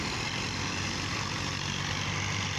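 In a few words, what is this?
tractor engine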